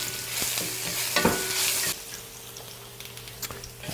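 Garlic sizzling in hot oil in an electric frying pan, stirred with a spatula, with a knock of the spatula against the pan about one and a half seconds in. The sizzle falls away about two seconds in, leaving a faint steady low hum.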